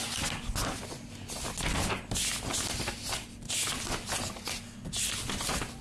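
Pages of a paperback textbook being turned by hand, a run of irregular paper swishes and rustles.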